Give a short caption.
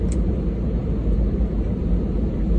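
Cabin noise of an Airbus A320 taxiing: the steady low rumble of the airliner's engines heard from inside the cabin.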